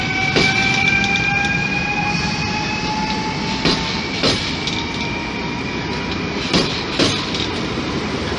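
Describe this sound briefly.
Two coupled Newag Impuls 45WE electric multiple units accelerating past.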